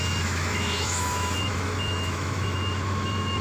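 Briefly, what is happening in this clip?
Hitachi Zaxis 200 excavator's diesel engine running steadily under hydraulic load as its grapple handles rubberwood logs.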